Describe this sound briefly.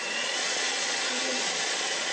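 Electric mixer running continuously while beating a thick cream cheese and whipped cream pie filling. The motor whine wavers as the load on the beaters changes.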